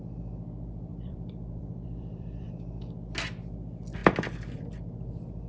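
Metal spoon knocking and clicking while scraping slime out of a plastic container: a short knock about three and a half seconds in and a sharper, louder click soon after, over a steady low hum.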